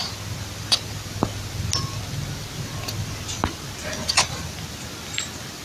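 Handling noise of a hand-held camera: about six sharp clicks and taps at uneven intervals, the loudest about two seconds in, over a faint low rumble.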